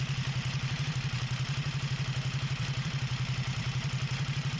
Sound effects > Other mechanisms, engines, machines
puhelin clip prätkä (5)
Motorcycle, Ducati, Supersport